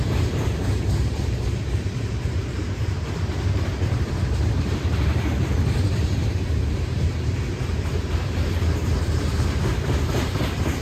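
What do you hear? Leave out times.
Freight train rolling past: a steady, loud rumble of steel wheels on rail, with faint repeated clicks.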